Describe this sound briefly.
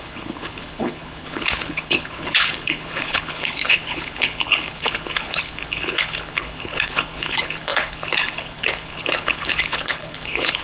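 A person eating roast pork knuckle (schweinshaxe) close to the microphone: biting and chewing, with many sharp crunches and clicks.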